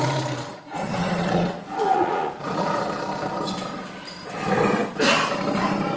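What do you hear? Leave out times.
Tiger growling and snarling: a long string of rough roars, one after another with short breaks.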